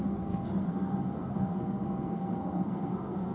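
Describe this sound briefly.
Siemens P2000 light-rail train pulling away.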